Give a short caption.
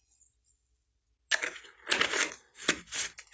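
Plastic bottles of foam beads being handled, opened and shaken out: short bursts of crackling plastic and rattling beads.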